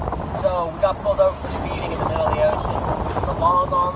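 Wind rushing over the microphone as a continuous low rumble, with a few short stretches of indistinct voices over it.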